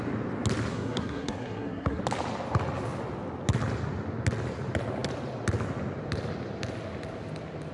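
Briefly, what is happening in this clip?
A football striking and bouncing on a hard indoor futsal court, each hit echoing round the hall.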